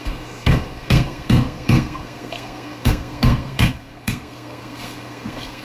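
Meat cleaver chopping into a pig's head on a plastic cutting board: about eight heavy blows in two runs of four, roughly two or three a second, with a lighter tap before and after.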